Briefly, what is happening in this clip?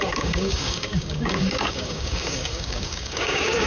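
Electric RC rock crawler working over rock.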